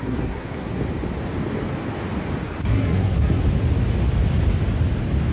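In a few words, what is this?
wind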